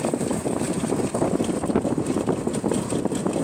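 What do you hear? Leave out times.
Motorcycle ridden at speed on the highway: the engine runs steadily under a constant rush of wind and road noise on the microphone.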